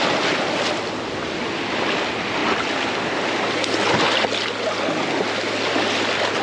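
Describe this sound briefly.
Shallow seawater sloshing and splashing as a person wades and sweeps a crab dip net through it, with wind rushing on the microphone. A few louder surges of water stand out.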